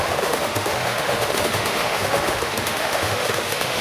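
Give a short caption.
Model train running along the track.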